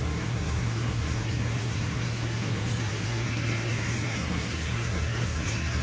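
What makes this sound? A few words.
vehicle engine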